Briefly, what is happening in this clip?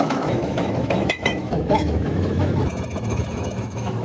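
Metalworking machines running: a fast, even mechanical clatter from a machine saw cutting steel pipe and a lathe turning it, the sound changing abruptly a few times as one machine gives way to another.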